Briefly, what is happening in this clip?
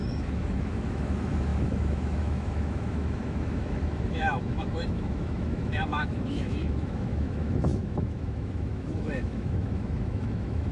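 Steady low drone of a truck's engine and road noise, heard from inside the cab while cruising on a highway.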